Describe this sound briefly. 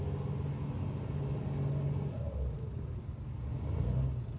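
Heavy diesel engines running with a steady low drone, from the ferry's tug and the lorries aboard.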